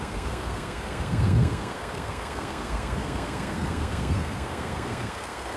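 Shallow stream rushing and splashing over rocks, a steady rush of water. A few low rumbles come through it, the loudest about one and a half seconds in.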